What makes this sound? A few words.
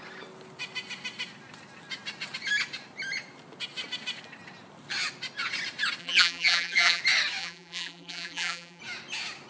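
bird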